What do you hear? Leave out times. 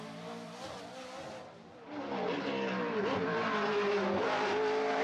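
Mercedes 190 hillclimb racer's Judd V8 Formula 1 engine run hard uphill, its pitch rising and dropping back with each quick gear change. It is loudest as the car passes close and fades away as it climbs off.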